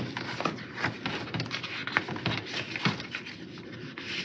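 Sticker book pages being flipped and handled: irregular paper rustling with light flicks and taps.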